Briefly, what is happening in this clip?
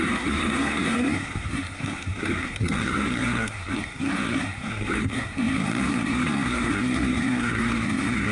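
Honda race quad's engine close to the onboard camera, revving hard with its pitch rising and falling over and over as the rider works the throttle and gears.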